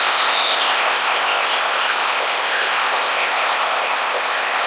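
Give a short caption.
Steady outdoor ambience.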